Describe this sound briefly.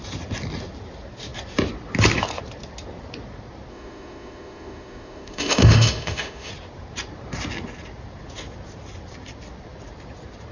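Scattered handling sounds as silver conchos and leather strips are shifted and set down on a workbench.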